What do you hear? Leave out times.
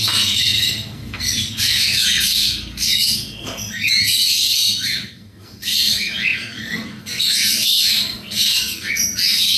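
A colony of cockatiels chattering, with many overlapping chirps and squawks, over a steady low hum.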